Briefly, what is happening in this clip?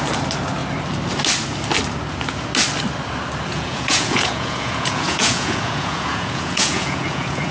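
Short knife chopping into a tree branch overhead.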